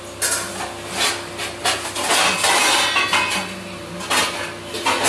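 Khichdi boiling hard in a steel pot, bubbling and spluttering in irregular bursts, loudest about halfway through, over a steady low hum.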